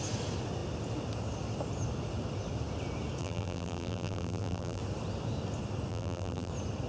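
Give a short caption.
Outdoor ambience.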